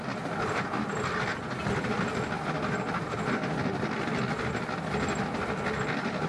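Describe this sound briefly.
Narrow-gauge steam train running steadily along the line, heard from an open carriage just behind the locomotive: a continuous rumble and clatter of the wheels on the track.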